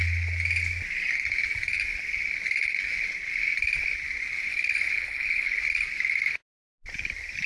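Chorus of tree frogs calling at a pond at night: a dense, steady overlapping trill with louder pulsed calls rising out of it every second or so. A low hum fades out in the first second, and the sound cuts out briefly about two-thirds of the way through.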